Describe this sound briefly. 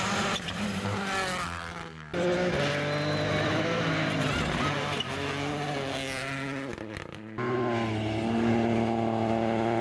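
Rally cars at speed on a gravel stage, one after another: engines revving hard and dropping back through gear changes, with loose gravel spraying from the tyres.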